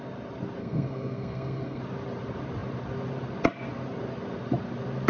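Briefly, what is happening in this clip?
Hammer knocking a solid-wood frame down onto a cabinet's joints.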